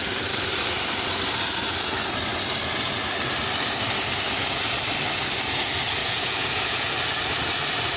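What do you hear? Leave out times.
Home-made waste-oil furnace running at full fire: a steady roar of the forced-air burner flame and its electric air blower.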